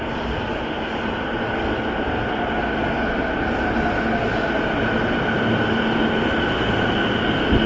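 Toei 10-300 series subway train pulling into an underground platform. Its running noise grows steadily louder as it arrives, with a motor whine that falls in pitch as it slows.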